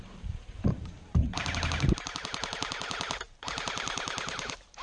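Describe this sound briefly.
Airsoft electric rifle firing two rapid full-auto bursts.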